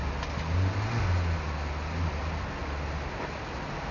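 Maserati Coupé's V8 running at low revs as the car creeps forward, a low steady rumble that swells briefly about a second in.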